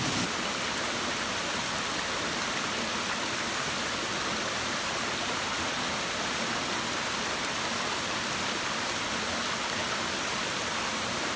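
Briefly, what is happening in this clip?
Shallow stream water running over rock slabs and a small cascade, a steady rushing hiss.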